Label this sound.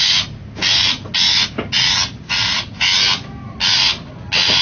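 shrike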